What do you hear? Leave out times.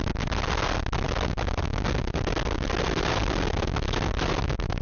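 Bell UH-1 Iroquois (Huey) helicopter running.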